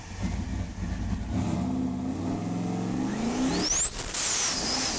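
Car engine revving up, its pitch climbing, then a high whistling whine that sweeps up, dips and rises again before the sound fades out near the end.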